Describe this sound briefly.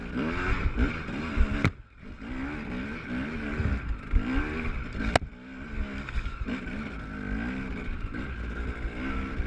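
Dirt bike engine revving up and down through rough off-road riding, with knocks and clatter from the bike.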